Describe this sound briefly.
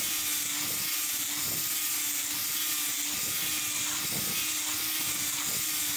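Electric angle grinder with a sanding disc grinding the steel of an axe head: a steady motor whine, with rasping that comes and goes as the disc is pressed onto the metal and lifted off.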